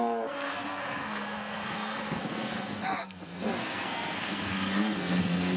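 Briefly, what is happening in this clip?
BMW 3 Series rally car's engine revving hard, its note rising and falling as it accelerates, shifts and lifts through a sequence of passes. The sound breaks off and picks up again abruptly several times.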